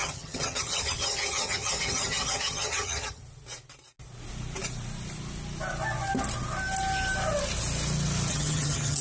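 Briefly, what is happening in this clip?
Minced garlic and melting butter sizzling in a hot pan, with a spatula scraping and stirring against the pan in bursts of clicks.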